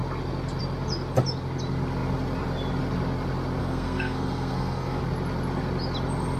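Narrowboat's diesel engine running steadily under way, a low even hum. Faint bird chirps sound over it, with a single brief click just under one and a half seconds in.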